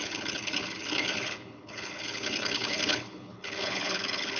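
A 3/8 inch bowl gouge cutting a spinning cube of cedar of Lebanon on a wood lathe, turning down a nub to make a tenon: a steady hissing cut that breaks off briefly twice, about one and a half and three seconds in, as the tool is drawn back between passes.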